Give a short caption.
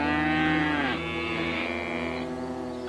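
Cattle mooing.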